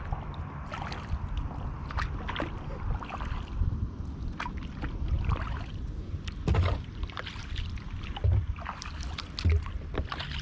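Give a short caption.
Kayak paddle strokes on calm lake water: repeated splashes and drips from the blades alongside a Wilderness Systems Tsunami 120 touring kayak.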